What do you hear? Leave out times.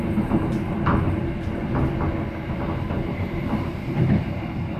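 A train running along the track: a steady rumble of wheels on rail with a low hum, broken by occasional sharp clicks and knocks.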